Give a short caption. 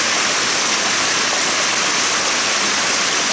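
Forest stream rushing over small rock cascades, a steady hiss of water.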